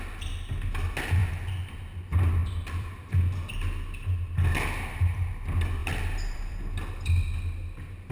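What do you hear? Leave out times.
Squash rally.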